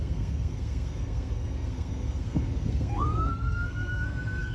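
Steady low rumble of a boat running at speed with wind on the open sea; about three seconds in, a police siren starts, sweeping quickly up and then climbing slowly into a long held wail.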